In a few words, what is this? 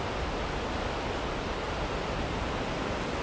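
surf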